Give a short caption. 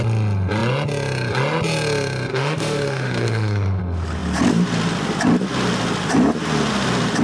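Opel GT's 1.9-litre straight-four engine revving hard, its pitch climbing and falling again and again as the car accelerates and shifts, in several short recordings spliced together.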